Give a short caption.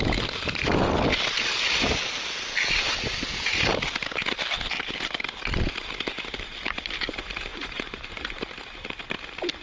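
Nordic touring skate blades gliding over frosted lake ice.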